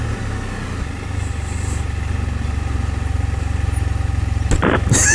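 Can-Am Spyder RT's Rotax 1330 ACE three-cylinder engine running low and steady at slow speed, with a sharp click near the end.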